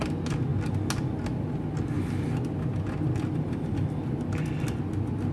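Light, irregular clicks and taps of a small screwdriver and fingers on a laptop's plastic bottom cover as its screws are driven back in, over a steady low hum.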